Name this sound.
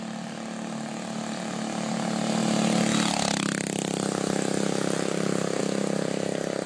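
motorcycle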